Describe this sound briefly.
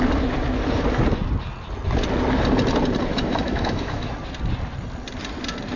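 Canyon Stoic 2 hardtail mountain bike riding a dirt jump line: tyres rolling on dirt, with heavy wind rumble on the microphone.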